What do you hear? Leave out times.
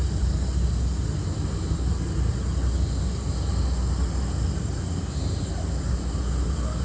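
Evening outdoor ambience: crickets and other insects chirring steadily, over a low steady rumble.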